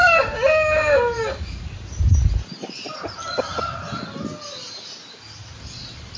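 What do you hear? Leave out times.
Aseel roosters crowing and clucking in several separate calls.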